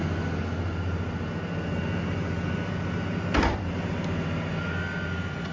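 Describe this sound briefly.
Volvo ABG8820B asphalt paver's diesel engine running at a steady speed.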